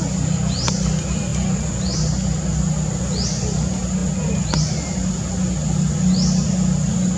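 Insects droning in forest: a steady high whine broken by a falling sweep about every second, over a steady low rumble, with two faint clicks.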